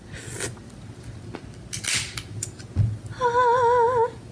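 Root beer can's pull tab snapping fully open with a single sharp pop and a short fizz, about two seconds in. Near the end comes a brief wavering hum from a voice.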